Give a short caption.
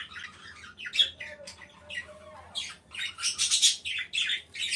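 Small birds chirping and squawking in quick, busy bursts, high-pitched.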